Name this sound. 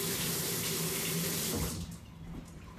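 faucet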